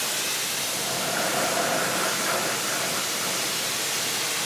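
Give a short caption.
A Kranzle K7 pressure washer's jet sprays water onto car bodywork with a steady hiss, rinsing diluted all-purpose cleaner and loosened grime and moss out of the trim and crevices.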